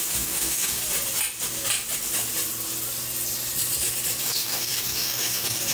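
Chopped onion and green chilli frying in hot oil in a kadhai: a steady sizzle with crackling, and two sharper clicks about a second and a half and one and a half seconds in.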